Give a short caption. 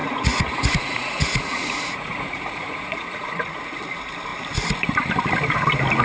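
Underwater sound of a scuba diver breathing through a regulator.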